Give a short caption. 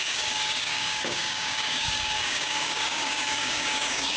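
Longer Ray 5 20W diode laser engraver running an engraving job on stamp rubber: a steady mechanical whirring hiss with a faint steady whine.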